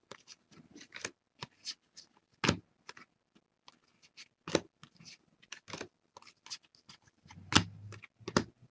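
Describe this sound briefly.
Baseball trading cards being sorted by hand.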